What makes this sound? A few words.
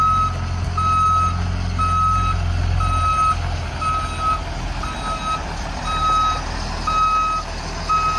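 back-up alarm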